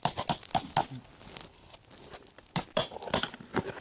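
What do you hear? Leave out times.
Cardboard packaging tube being pried and torn open by hand.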